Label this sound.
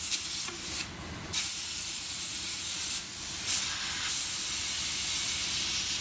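air blow gun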